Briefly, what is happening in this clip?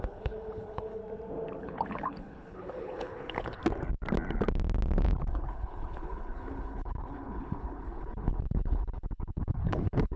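Muffled pool water heard through a waterproof camera held under the surface.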